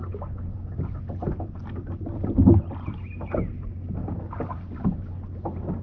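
Kayak paddling: the paddle blades dip and splash in irregular strokes, with water dripping and light knocks, and one louder thump about two and a half seconds in.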